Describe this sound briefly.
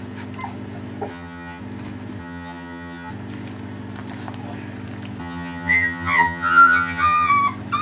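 Three-week-old Dalmatian puppies crying in short, high-pitched squeaks that bend up and down in pitch.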